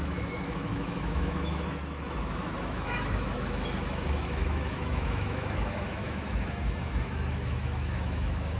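City street traffic noise, with a steady low rumble from a running vehicle engine.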